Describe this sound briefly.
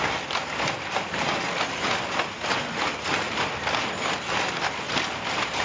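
Shuttle power looms weaving blanket cloth: a steady, rhythmic mechanical clatter as the shuttles are thrown across and the reeds beat up the weft, several looms running at once.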